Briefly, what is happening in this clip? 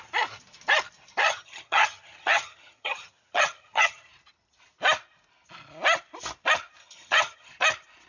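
Small white spitz-type dogs barking in quick, high-pitched runs of short barks.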